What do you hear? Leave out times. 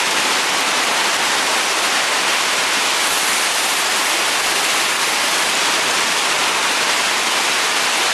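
Steady rushing noise.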